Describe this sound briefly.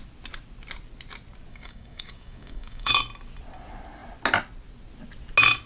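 Screwdriver turning out the screw down a padlock's shackle hole.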